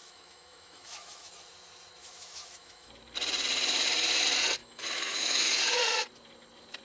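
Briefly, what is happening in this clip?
Wood lathe spinning an Afghan pine blank while a turning tool cuts into its face.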